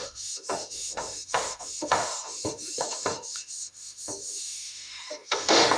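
Whiteboard eraser rubbing across the board in a series of short strokes, with a louder stroke about five seconds in.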